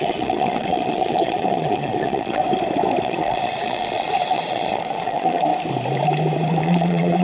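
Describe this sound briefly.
Underwater sound of a scuba diver breathing through a regulator.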